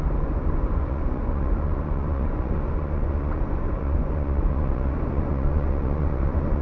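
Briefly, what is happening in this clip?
Car driving along an asphalt road, heard from inside the cabin: a steady low rumble of tyres and engine.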